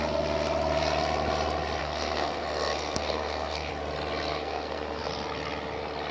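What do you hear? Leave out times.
Cessna 172N Skyhawk II's four-cylinder Lycoming piston engine and propeller as the plane flies past low and climbs away.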